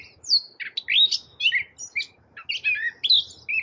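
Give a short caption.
Gray catbird singing.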